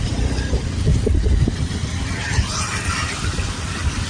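Motorbike engine running steadily at low speed as the bike rides through shallow floodwater, with the wash of water around the wheels.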